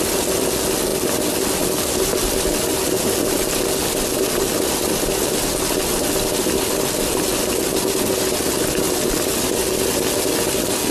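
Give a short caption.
Heavy rain falling in a steady, even hiss.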